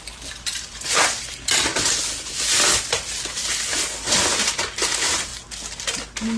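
Plastic padded mailer crinkling and rustling as it is handled, with a few sharper crackles.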